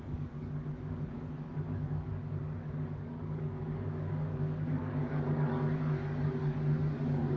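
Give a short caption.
Racing powerboat engines running at speed across the water, a steady droning hum that gradually grows louder.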